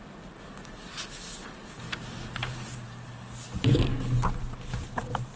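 Handling noise picked up by a lectern microphone: one sharp knock a little before four seconds in, then several softer thumps and rustles as papers are set down and arranged on the lectern. A faint steady hum begins about two seconds in.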